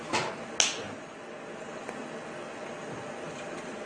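Two quick slaps of hands striking together during sign language, about half a second apart and early on; the second is sharper and louder. Steady room hiss runs underneath.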